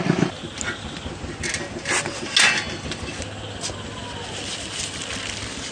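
A small engine, a motorcycle's by its sound, running with a fast even beat, stops abruptly about half a second in. About two and a half seconds in comes a single sharp click, the loudest sound, as a bicycle is stood and its wire basket handled, with a few lighter clicks around it.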